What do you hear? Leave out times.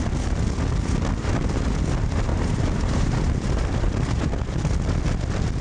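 Cruiser motorcycle riding steadily at road speed: wind rushing over the microphone, with the engine running underneath.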